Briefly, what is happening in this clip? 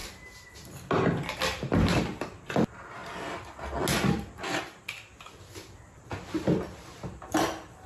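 Someone handling things at a desk: an irregular run of knocks, bumps and rustles as objects are picked up and set down.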